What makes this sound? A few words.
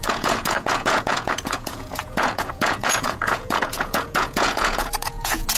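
mortar and pestle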